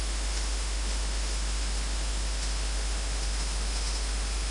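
Computer keyboard typing: scattered key clicks at an uneven pace, over a steady low hum.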